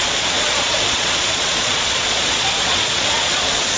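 Waterfall with two cascades pouring into a plunge pool close by: a steady, even rush of falling water.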